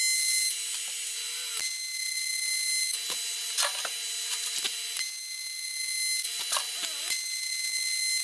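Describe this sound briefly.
Pulse MIG welding on steel plate: a steady, high buzzing arc, laid down in a string of short weld runs that each start and stop with a sharp crackle.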